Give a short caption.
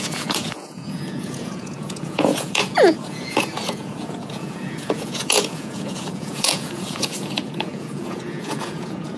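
Workshop handling noises: scattered sharp knocks and clicks, a dozen or so at irregular intervals, over a faint steady hum.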